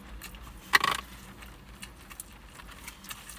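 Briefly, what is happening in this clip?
A person chewing fried chicken, with many small clicks and scrapes of wooden chopsticks against a plastic bento tray, over a low steady hum.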